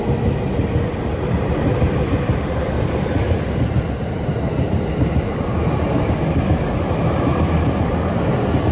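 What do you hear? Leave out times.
E231-1000 series electric commuter train pulling away from the platform.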